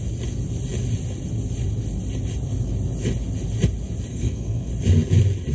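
Car heard from inside the cabin while driving: a steady low rumble of engine and road noise, with a couple of brief knocks near the middle and louder low thumps near the end.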